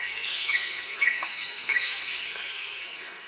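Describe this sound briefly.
Rainforest ambience fading in.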